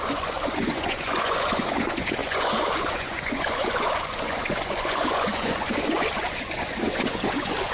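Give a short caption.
Small waves lapping and gurgling against a reservoir's shallow shoreline, in irregular swells.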